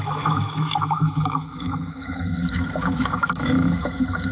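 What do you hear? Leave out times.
Water splashing and lapping against a kayak hull as it moves across choppy open water, irregular and continuous.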